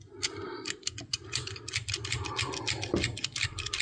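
Light, irregular metallic clicks and taps of hand pliers being handled and worked, several a second, with a slightly louder clack about three seconds in.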